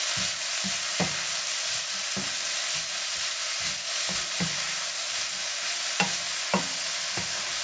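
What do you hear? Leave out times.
Leeks, grated carrot and beans sizzling in oil in a frying pan, a steady hiss, while a wooden spatula stirs through them with irregular knocks and scrapes against the pan.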